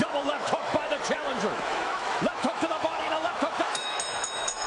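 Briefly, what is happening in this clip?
Boxing arena sound: many voices from the crowd and ringside, with sharp smacks of gloved punches landing again and again.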